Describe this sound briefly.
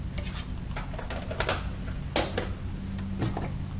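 Scattered light clicks and taps.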